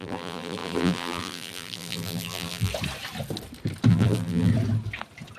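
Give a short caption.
Water trickling and splashing as wet plastic baskets and crates are handled, with several hard knocks of the baskets against the boat.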